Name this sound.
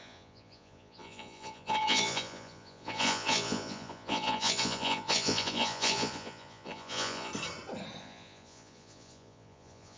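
metal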